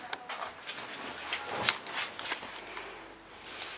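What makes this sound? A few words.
animal claws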